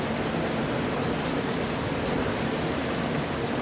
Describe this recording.
Water beeing sent to the small canal. Tech Note : SP-TFB-2 binaural microphones → Olympus LS5, listen with headphones.